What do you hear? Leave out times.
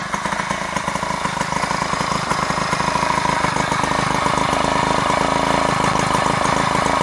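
Two-stroke motorized-bicycle kit engine, fitted with a boost bottle, running steadily on the stand.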